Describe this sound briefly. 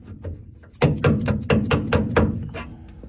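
Hammer tapping a steel punch to drive the lower mounting bolt out of a 1992 Ford F-150's front shock absorber.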